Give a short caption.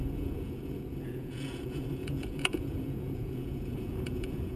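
Bicycle tyres humming on asphalt, with wind rumble on the microphone.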